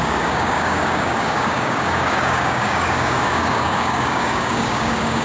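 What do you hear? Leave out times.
Steady noise of heavy motorway traffic, with cars, buses and trucks passing at speed.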